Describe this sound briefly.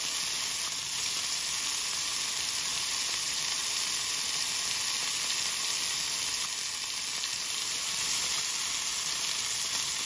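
Marinated chicken skewers sizzling in hot oil on a cast-iron grill pan over medium-high heat: a loud, steady frying hiss.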